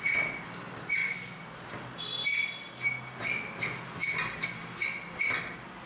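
Short metallic clinks with a bright ringing tone, about ten at irregular intervals, as the long threaded metal rod of a screen stretcher's tension knob is turned and pushed through the holes of the metal clamp bar, knocking against the brackets.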